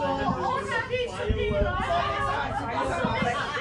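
Several people chatting at once, their voices overlapping in a general conversation.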